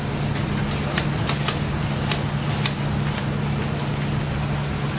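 Metal spatulas clicking and scraping on a flat iron teppanyaki griddle, a handful of sharp clicks over a steady low hum.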